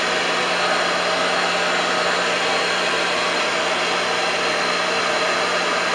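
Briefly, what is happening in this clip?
Handheld hair dryer running without a break, drying long wet hair: a steady rush of air over a constant low motor hum.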